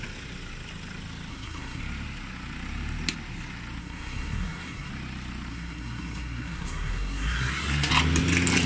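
A Nissan Patrol 4x4's engine running under load, with a steady low drone that builds louder over the last couple of seconds as its bull bar pushes against an Opel Astra's front end. A cluster of sharp clicks and cracks comes near the end.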